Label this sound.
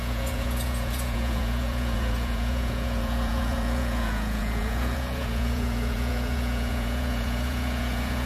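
diesel engine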